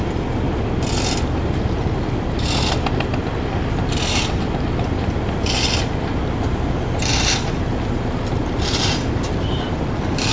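Speed boat's engine running with a steady low rumble, while a short, high rasping scrape repeats evenly about every one and a half seconds.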